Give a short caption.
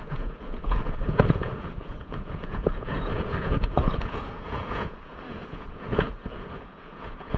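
A magnet fishing rope being hauled in hand over hand over a concrete dock edge: rope rubbing and rustling against clothing and gloves, with irregular small knocks and clicks.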